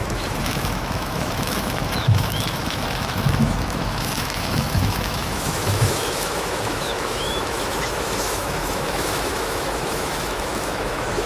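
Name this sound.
sizzling steak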